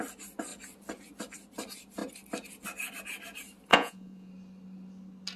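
Kitchen knife trimming fat off a raw brisket in short rasping strokes, two or three a second, the blade scraping through fat and onto the wooden cutting board. About three and a half seconds in there is one loud sharp knock, followed by a faint steady hum.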